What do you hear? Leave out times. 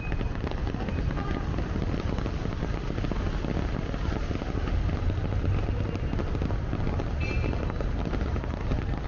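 Heavy rain pouring down steadily on a flooded street, a constant hiss of rain and water.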